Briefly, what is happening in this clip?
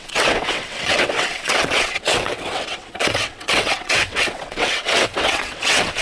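Metal-bladed snow shovel chopping and scraping into hard-packed, crusted snow to loosen it.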